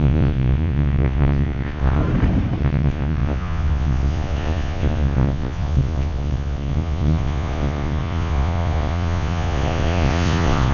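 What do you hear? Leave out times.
Wind blowing hard over the microphone of a moving motorcycle, with the motorcycle's engine running underneath.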